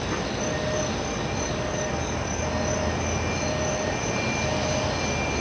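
Insects chirping in a steady repeating pattern over a low, steady hum from an Amtrak passenger train standing at the platform.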